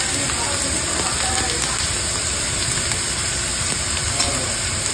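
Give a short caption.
Chopped red onions, green chillies and curry leaves sizzling steadily in hot oil in a nonstick frying pan, with a few faint ticks.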